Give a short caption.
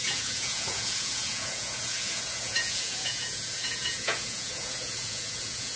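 Steady hiss from a pot of beans cooking on a gas burner, with a few faint clinks off to the side.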